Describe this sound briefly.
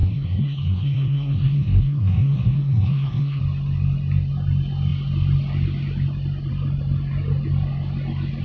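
Wind buffeting the microphone in uneven gusts over a steady low hum.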